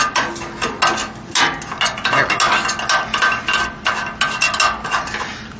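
Small metal clicks and clinks as a bolt is threaded by hand into the black metal frame of a Blackstone griddle, irregular ticks throughout with a sharper click about one and a half seconds in.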